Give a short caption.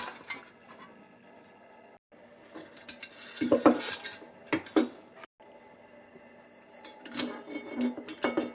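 Vintage Tonka pressed-steel toy truck being handled and taken apart by hand: light clinks, rattles and scrapes of thin sheet metal and loose axle parts, coming in irregular bursts separated by short pauses.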